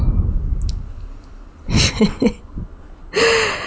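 A woman chuckling under her breath about two seconds in, then a breathy sigh-like exhale near the end, close to the microphone.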